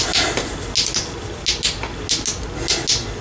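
Push-button tail switch of a steel UV flashlight clicked over and over, cycling through its light modes: a rapid series of sharp clicks, often in quick pairs.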